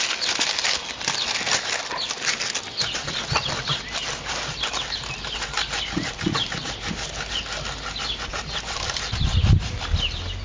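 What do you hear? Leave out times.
Many small birds chirping and twittering continuously outdoors, with scattered light clicks.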